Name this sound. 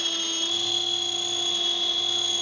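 router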